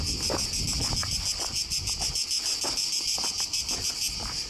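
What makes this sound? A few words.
cicada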